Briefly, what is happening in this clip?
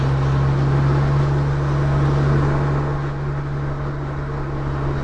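BMW Z4 (E85) roadster under way.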